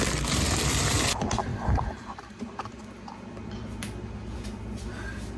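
Plastic freezer bags of frozen fruit rustling and crinkling as they are pulled out of a freezer, then an abrupt cut to quiet room tone with a few light clicks and knocks.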